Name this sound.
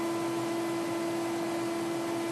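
blower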